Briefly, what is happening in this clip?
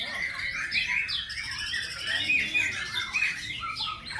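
Many caged white-rumped shamas singing at once, a dense overlapping mix of whistled phrases, trills and rapid chattering notes with no break.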